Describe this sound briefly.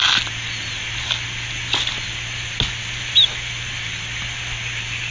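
Large knife chopping into the tough fibrous husk of a mature coconut on a wooden stump.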